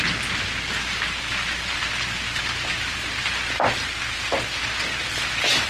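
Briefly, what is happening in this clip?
Steady rain falling, an even hiss broken by a few sharp taps and clicks.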